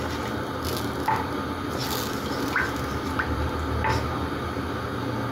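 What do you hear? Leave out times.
Butter melting in hot vegetable oil in a stainless steel pot, with a low steady sizzle and about six sharp ticks spread through it as a wooden spoon stirs.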